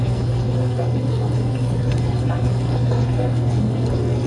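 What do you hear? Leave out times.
Restaurant room tone: a steady low hum with a few sharp clinks of cutlery against dishes.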